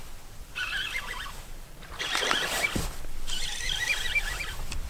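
Fishing reel cranked hard in three quick bursts, a zipper-like whirring buzz, as a hooked bass is reeled in on a bent rod. A dull thump comes about three seconds in.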